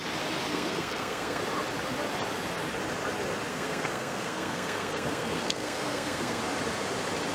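Steady rush of running water, with one sharp click right at the start.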